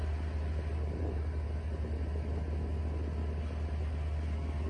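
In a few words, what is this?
outboard motor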